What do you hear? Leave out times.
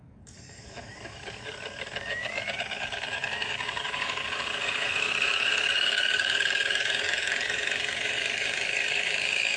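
Electric motor and 3D-printed carbon-fibre PETG main gear of an RC helicopter spinning up with no main blades fitted.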